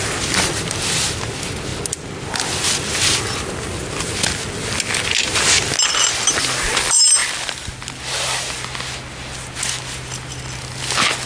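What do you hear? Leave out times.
Tent stakes being hammered into gravelly ground.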